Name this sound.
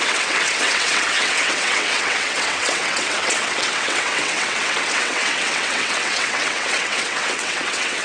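applause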